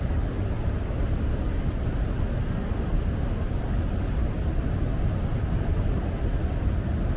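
Iguazú Falls: a steady, deep roar of muddy floodwater pouring over the brink of the falls.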